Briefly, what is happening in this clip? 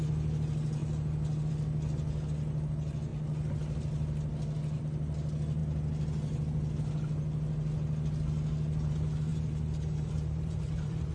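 Semi truck's diesel engine droning steadily while driving, heard inside the cab.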